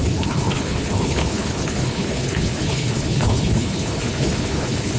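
Steady rushing noise of water, strongest in the low end, with scattered faint ticks and a short faint chirp about half a second in.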